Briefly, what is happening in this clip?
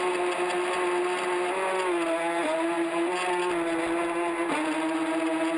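A radio-controlled boat's motor running at a steady high pitch over a hiss, picked up on board.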